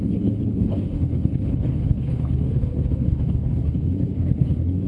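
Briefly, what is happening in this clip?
Car engine and exhaust at low speed, heard from outside the car, the engine note rising and falling several times as the car accelerates and eases off, over steady low rumbling road and wind noise.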